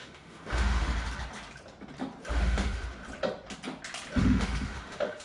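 A 1983 Yamaha snowmobile's two-stroke engine being pull-started on gas poured down the carburetor: three hard pulls, a little under two seconds apart, each turning the engine over without it catching.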